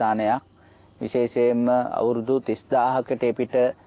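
A man narrating in Sinhala, with a short pause about half a second in. A steady high-pitched whine runs unchanged beneath the voice.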